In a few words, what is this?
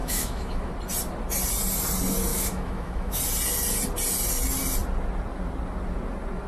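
spray paint can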